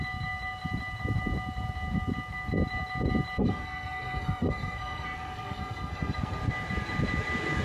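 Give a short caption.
Level-crossing bells ringing steadily while a DM '90 diesel multiple unit passes.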